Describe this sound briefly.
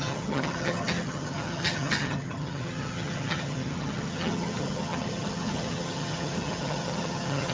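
Fishing boat's engine and deck machinery running with a steady low drone. Scattered knocks and clanks come as a steel-mesh crab pot is hauled over the rail and set down on the deck.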